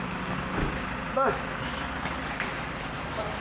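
Street ambience: a steady background hum with one short voice call about a second in.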